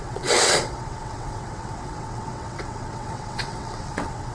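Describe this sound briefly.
A person's breath sounds.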